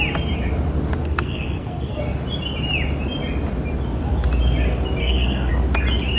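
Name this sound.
bird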